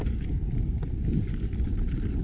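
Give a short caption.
Mountain bike riding forest singletrack.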